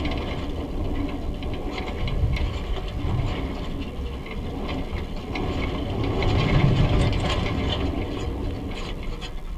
Punnetts Town, UK - Wire Fence in the Wind
Storm Barbara brought wet and windy weather to the north of the UK in particular. In the south it was less powerful and blew through on the evening of the 23rd December. First attempt at a contact mic recording using DIY piezo mic with Tascam DR-05 recorder.
Heathfield, UK, 23 December